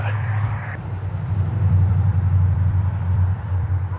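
A steady low rumble that grows louder about a second in and holds.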